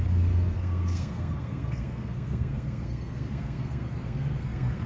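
Steady low rumble of a running vehicle, strongest in the first second.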